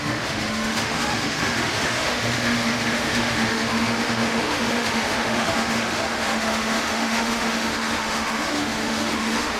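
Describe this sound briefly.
Toy electric trains running around their track loops.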